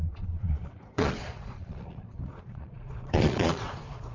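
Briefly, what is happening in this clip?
Gunshots from shooters on a shooting range's firing line: about a dozen sharp cracks at irregular spacing, a few in quick pairs, each with a short echoing tail.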